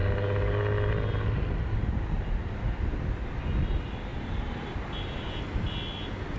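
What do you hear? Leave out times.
City road traffic heard from a moving vehicle: a steady engine and road rumble, with vehicle horns tooting several times in short blasts.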